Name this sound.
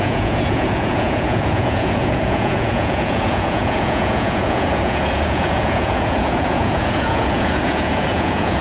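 freight train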